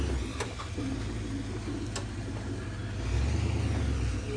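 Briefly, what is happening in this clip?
Jeep rock crawler's engine running at low speed under load, its pitch rising and falling repeatedly as the throttle is worked to crawl over rock ledges.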